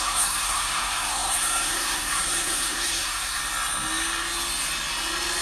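Electric circular saw mounted under a homemade plywood table saw, running steadily while a board is fed through the blade.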